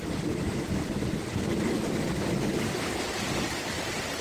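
Steady hiss of light rain falling on clay roof tiles and trees.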